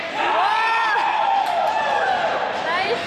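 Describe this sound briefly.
Ball hockey play with sharp knocks of sticks and ball.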